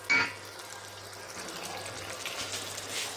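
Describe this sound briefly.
Onions and tomatoes sizzling in a stainless-steel wok as they are stirred with a wooden spatula.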